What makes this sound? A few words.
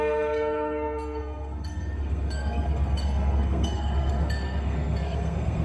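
freight train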